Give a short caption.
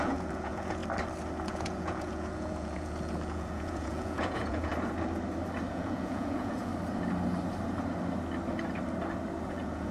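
A Tata Hitachi crawler excavator's diesel engine runs steadily under digging load.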